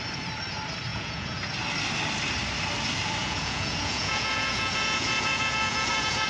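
Massey Ferguson 385 tractor's diesel engine running steadily under load while its front blade pushes crushed stone. About four and a half seconds in, a steady high tone with several pitches, horn-like or whining, joins the engine.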